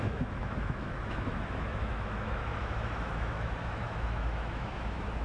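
Wind rushing over the microphone, a steady low rumble with a faint low hum beneath it.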